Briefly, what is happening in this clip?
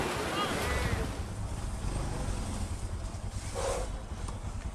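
Sea waves washing in, with wind buffeting the microphone.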